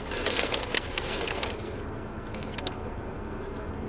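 Rustling and clicking handling noise close to the microphone for about the first second and a half, then quieter with a few scattered clicks over a low steady car-cabin hum.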